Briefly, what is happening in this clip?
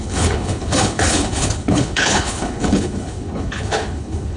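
Scissors slitting packing tape on a cardboard box, with hands scraping and handling the cardboard: several short scraping rasps.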